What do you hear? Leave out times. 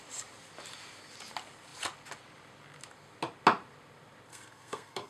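A small hammer tapping a chisel into the crumbly block of a dinosaur excavation kit, with light scraping and crumbling of the block between taps.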